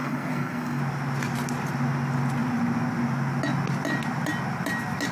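A small hand trowel tapping on the rim of a plastic bucket: a quick run of about eight sharp knocks over a little more than two seconds, starting about three and a half seconds in.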